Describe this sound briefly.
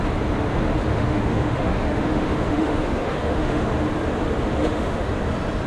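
Walt Disney World monorail train running along its elevated beamway overhead.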